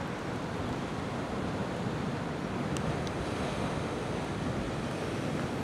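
Steady rushing noise of wind buffeting the microphone outdoors, with a few faint clicks.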